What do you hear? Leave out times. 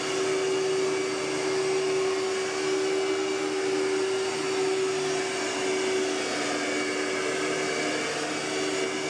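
Panasonic MC-V5320 upright vacuum cleaner with a 12-amp Lamb Electric motor, running steadily as it is pushed back and forth over carpet. Its whine wavers and shifts slightly with each stroke.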